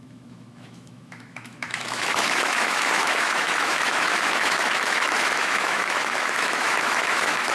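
A large audience applauding: after a quiet start, clapping breaks out about two seconds in and goes on steadily.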